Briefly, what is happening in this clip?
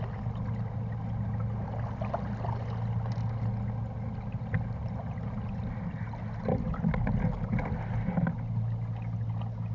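Choppy water sloshing and lapping against a plastic fishing kayak's hull, over a steady low hum.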